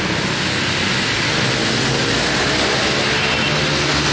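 Road traffic noise: a steady rush with a low vehicle engine hum underneath.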